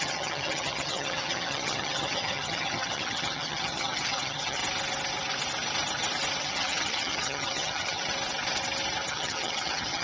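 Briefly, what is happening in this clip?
An engine running steadily at an unchanging speed.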